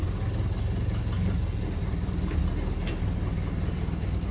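Boat engine idling: a steady, low, rapidly pulsing engine note.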